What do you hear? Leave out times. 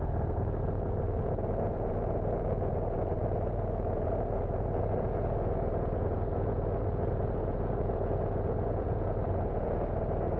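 Cessna 172 floatplane's single piston engine and propeller droning steadily in cruise flight, heard from inside the cabin, with a constant pitch and no change in power.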